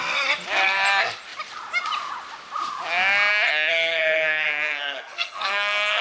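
Gaur calf bleating in distress as dholes attack it: three drawn-out calls, the middle one the longest at about two seconds.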